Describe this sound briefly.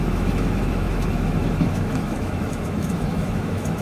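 Steady engine drone and road noise inside a truck cab while the truck drives along a gravel road.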